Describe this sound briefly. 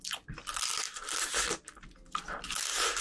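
Close-miked eating of spicy marinated raw crab (yangnyeom gejang): biting into the shell and chewing the sauced meat, with crunching in irregular bursts.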